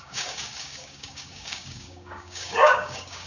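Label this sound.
dog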